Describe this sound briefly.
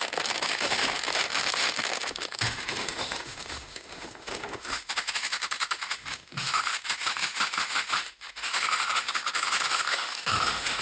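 Plastic candy wrappers and sweet packets crinkling and rustling as they are handled and opened.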